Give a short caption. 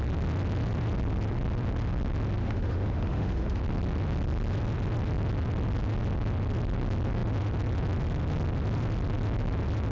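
A loud, unchanging wall of distorted noise with a heavy low rumble, running at near full level without a break.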